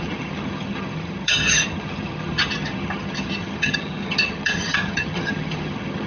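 Steel spoon clinking against stainless-steel plates and bowls: a ringing clink about one and a half seconds in, then several shorter clinks over the next few seconds.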